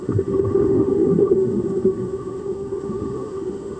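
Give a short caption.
Steady underwater bubbling and gurgling, heard as a muffled rush from a camera under water, from air streaming out of the divers' helmet-diving helmets.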